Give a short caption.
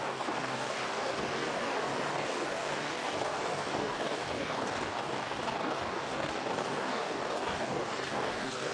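A powered parachute's engine and propeller running steadily as the craft comes in to land over a grass airstrip, with wind rushing over the microphone.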